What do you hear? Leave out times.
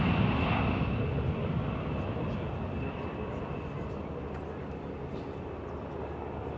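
Beriev Be-200 jet amphibian's two D-436TP turbofan engines at take-off power as it climbs out low overhead.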